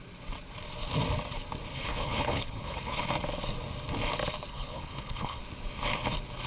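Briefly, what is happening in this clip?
Kayak paddle strokes.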